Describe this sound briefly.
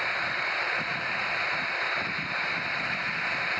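Steady rushing jet-engine noise of airliners at the airfield.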